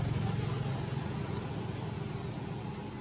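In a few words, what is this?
motor vehicle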